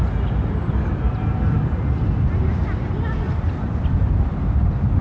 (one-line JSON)
{"title": "Parque Barrio José Joaquín Várgas, Dg, Bogotá, Colombia - José Joaquín Vargas Park on a cloudy day with blizzards, little traffic and birds singing.", "date": "2021-11-18 16:25:00", "description": "Jose Joaquin Vargas Park is located near the lung of Bogota, it is a very large park where you can hear the birds, children playing, people playing sports, playing soccer, tennis, basketball and volleyball, in a meeting point for people with their dogs with few dialogues, is near a street with few cars, motorcycles and is in an area of airplane flights.\nIn addition, people pass by selling their products, such as ice cream, candy and food.", "latitude": "4.67", "longitude": "-74.09", "altitude": "2553", "timezone": "America/Bogota"}